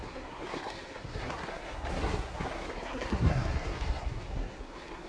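Wind gusting across the microphone, a low uneven rumble that swells and fades, loudest about halfway through.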